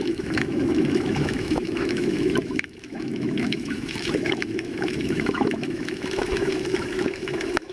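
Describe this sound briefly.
Muffled underwater noise picked up by a camera held below the surface: a steady low rush of water with scattered crackling clicks, dipping briefly a few times.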